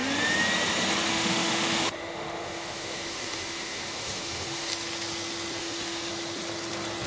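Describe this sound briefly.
ETA 3404 vacuum cleaner switched on.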